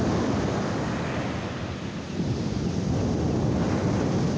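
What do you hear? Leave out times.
Ocean surf breaking and washing up on a sandy beach, a steady rushing wash, with wind on the microphone.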